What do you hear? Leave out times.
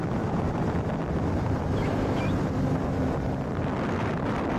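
Bajaj Pulsar NS200's single-cylinder engine running while the motorcycle is ridden at speed, with heavy wind noise on the microphone.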